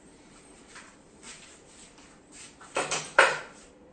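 Metal hand grippers clanking on a pegboard rack as one is handled there: some soft rustling, then two sharp metallic clinks close together, the second louder and ringing briefly.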